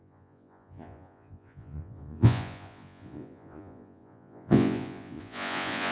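Aerial firework shells bursting: two loud, echoing bangs about two seconds apart, the second followed by about a second of hissing crackle.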